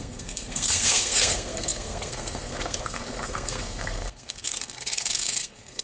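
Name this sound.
boiling curry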